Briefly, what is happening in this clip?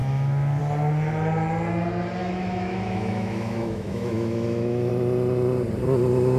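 Motorcycle engines passing on a winding mountain road, their note rising under acceleration and falling back several times.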